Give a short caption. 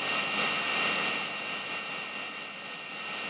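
A car driving slowly through an underground car park.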